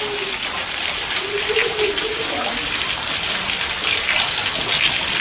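A thin trickle of water dripping and splashing off a rock overhang onto the stone below: a small waterfall with very little flow, heard as many small, irregular drips over a soft hiss, more of them in the second half.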